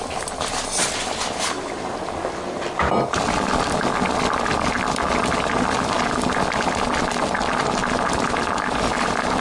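Azuki beans cooking down into sweet bean paste (anko) in a clay pot, thick bubbles popping steadily. A single knock about three seconds in, after which the bubbling is louder.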